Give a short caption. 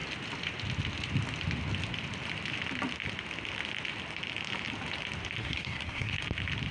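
Heavy rain pouring steadily, a dense even hiss with fine crackle of drops.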